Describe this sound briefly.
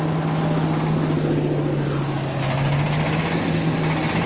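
Corn-cracking machine running steadily under its 32 HP engine, a constant hum with a dense rattle of kernels being broken and pouring through.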